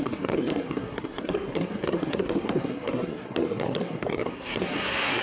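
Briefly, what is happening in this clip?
A 102-shot fireworks cake firing in rapid sequence: quick launch thumps and bangs over dense crackling.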